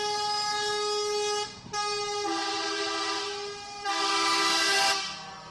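Truck air horns blowing: a long single-note blast that breaks off after about two seconds, then two-note chord blasts, the loudest one about four seconds in.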